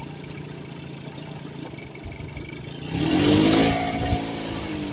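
Boat outboard motor running at idle, then throttled up about three seconds in: the pitch rises with a brief rush of noise, and it settles into a steady, slightly louder run.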